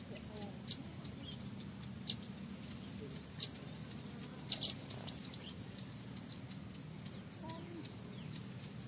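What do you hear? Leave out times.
Steady high-pitched insect drone.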